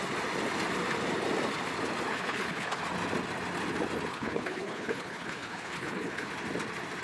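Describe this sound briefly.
Kubota DC-105X rice combine harvester running as it harvests, a steady diesel engine drone with the machine's mechanical noise.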